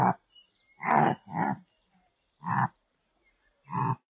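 Antelope calling: five short calls in a row, about a second apart.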